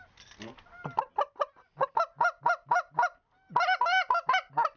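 Hand-held Canada goose call blown close by in two fast strings of short honks and clucks, about five notes a second, with a brief pause between them, calling to a passing flock of Canada geese to turn it toward the decoys.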